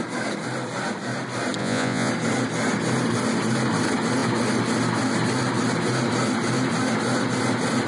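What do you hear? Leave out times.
Stepper motors driving the belt-driven X and Y axes of a home-built mUVe 3D printer gantry during a first test run.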